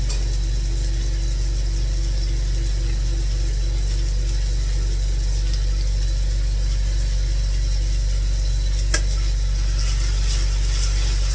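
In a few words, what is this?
appliance fan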